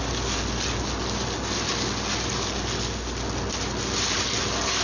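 Plastic-gloved hands mashing avocado into sticky rice in a bowl, faint, over a steady low hum.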